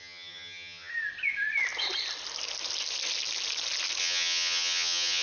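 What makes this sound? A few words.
pouring water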